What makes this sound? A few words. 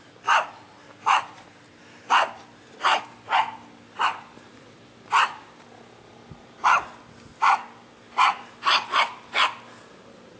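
dog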